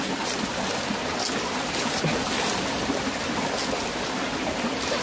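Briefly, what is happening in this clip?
Shallow stream running steadily over rocks, with a few light rustles and clicks from handling gear scattered through.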